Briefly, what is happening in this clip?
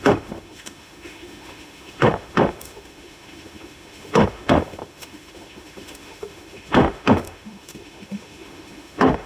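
Sharp knocks and clacks of hard objects at irregular intervals, some single and some in quick twos and threes, over a faint steady hiss.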